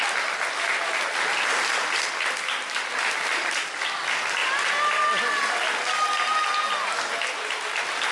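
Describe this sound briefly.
Audience and band members clapping, starting suddenly and continuing steadily.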